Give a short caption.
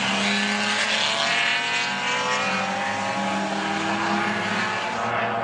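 Racing car engines revving up and down through the gears as cars pass, with tyres skidding and squealing as cars lose grip.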